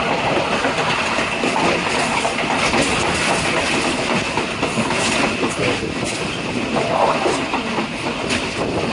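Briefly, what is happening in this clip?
Tezgam passenger train running on the line, heard from its rear coach: a steady rumble of the carriages with irregular clicks of the wheels over the rail joints.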